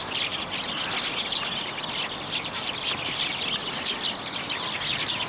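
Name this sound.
songbirds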